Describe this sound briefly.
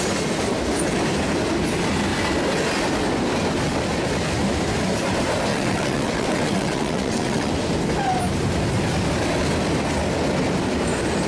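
A freight train's tank cars and hopper cars rolling past close by: a loud, steady rumble of steel wheels on rail, with occasional sharp clicks from the wheels.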